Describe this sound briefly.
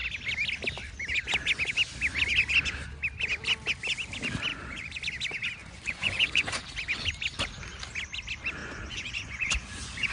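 Young wild ducklings, about four weeks old, peeping continually in quick runs of short, high chirps, with a few soft scrapes of a hand spade in soil.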